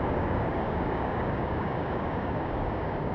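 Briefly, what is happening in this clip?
Ocean surf breaking and washing up a sandy beach.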